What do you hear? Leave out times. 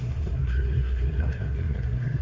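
Steady low rumble of wind and road noise on the microphone as it follows a Kyosho Fazer Mk2 electric RC car on asphalt, with faint motor whines gliding up and down as it speeds up and slows.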